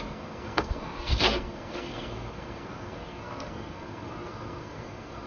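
A few short scrapes from a cold knife (pull knife) being worked through the urethane at the windshield's edge, with a sharp click about half a second in and the loudest scrape about a second in.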